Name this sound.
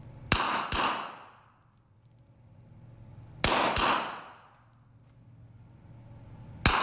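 gunshot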